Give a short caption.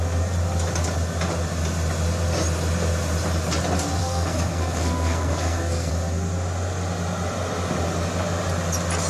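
CAT 320C excavator's diesel engine running steadily as the machine digs and spreads soil.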